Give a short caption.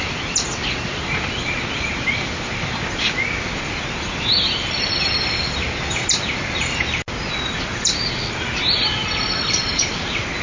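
Forest ambience: birds chirping and whistling in short calls over a steady background hiss.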